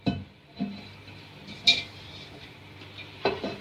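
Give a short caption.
Stainless steel pot clanking against the sink and rim as curd is tipped out of it into a cheese-straining bag.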